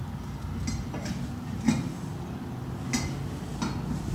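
Hydraulic jack's pump handle being worked, giving a few light, irregular metal clicks about a second apart.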